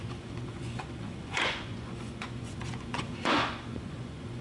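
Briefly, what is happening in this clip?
Hard plastic clicks and knocks of a dual sport motorcycle helmet being handled while worn: three sharp clicks.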